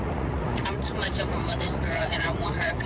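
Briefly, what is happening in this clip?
Steady low rumble of a moving car, heard from inside the cabin, under a woman talking.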